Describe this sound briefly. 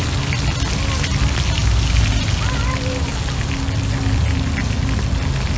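Burger patties sizzling on a griddle over an open wood fire, a steady hiss with small pops and crackles, over a low rumble.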